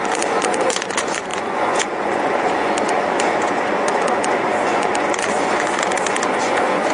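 Steady road and tyre noise inside a moving car's cabin, with scattered sharp clicks and crackles.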